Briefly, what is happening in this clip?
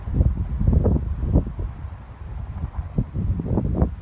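Wind buffeting the microphone over a low steady rumble.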